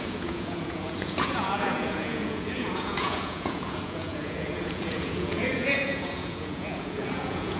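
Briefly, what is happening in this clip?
Badminton racquets striking a shuttlecock during a doubles rally.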